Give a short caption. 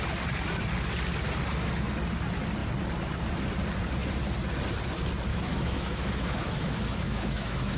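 A boat's engine running steadily with a low hum, with water rushing along the hull.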